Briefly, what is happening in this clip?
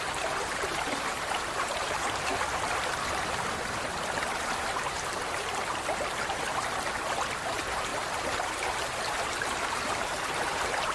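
Steady bubbling and trickling of aquarium water from a rising stream of aeration bubbles, an even hiss with fine crackle that never changes.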